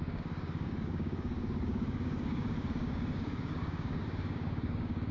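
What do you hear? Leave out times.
Royal Enfield Classic 350's single-cylinder engine running steadily under way, heard from the rider's seat, with a rapid, even pulse.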